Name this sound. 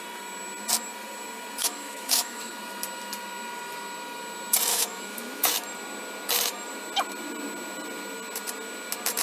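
welder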